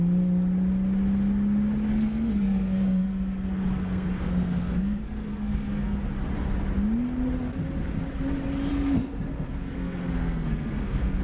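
BMW 135i's turbocharged 3.0-litre inline-six with aftermarket downpipe and axle-back exhaust, pulling hard, heard from inside the cabin. The engine note climbs and then drops sharply about two seconds in, jumps up twice in the middle and falls back twice near the end, as the paddle-shifted gearbox changes gear.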